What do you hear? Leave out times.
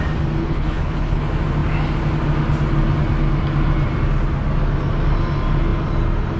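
Heavy recovery truck's diesel engine running under load while towing a car transporter, with steady road noise.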